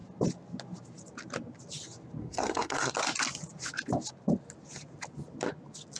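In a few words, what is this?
playing cards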